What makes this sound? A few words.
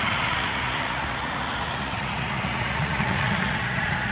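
drone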